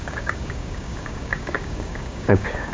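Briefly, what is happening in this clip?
Handling noises: scattered light clicks and taps.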